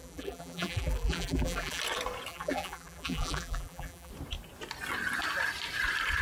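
A fishing rod being picked up and handled, with a run of sharp clicks and knocks, then a fishing reel being wound, a steady ticking whir from about four and a half seconds in.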